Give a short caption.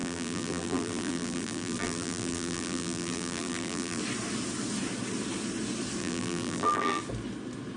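Korean pancake with squid steadily sizzling as it fries in a nonstick pan. Now and then a utensil knocks or clinks against the pan.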